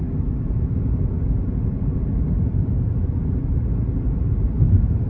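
Steady low rumble of a car driving along a highway, heard from inside the cabin: tyre, road and engine noise.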